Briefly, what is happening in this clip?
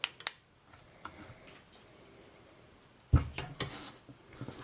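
Metal clicking and clinking of hand work on a car's AC condenser fan: the electric motor and its plastic fan being freed from the rusty steel mounting bracket by its bent-over locking tabs. Many short irregular clicks.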